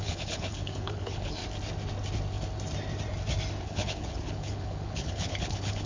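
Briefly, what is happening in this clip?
Parmesan cheese being grated on a flat handheld rasp grater: quick, repeated faint scraping strokes.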